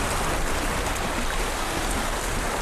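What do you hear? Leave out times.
Sea waves washing over and around shore rocks: a steady rush of water.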